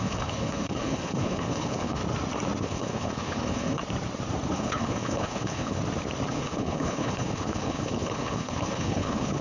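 Split-log Swedish fire torch burning, the wood crackling with irregular sharp pops, the sharpest about three, four and five seconds in.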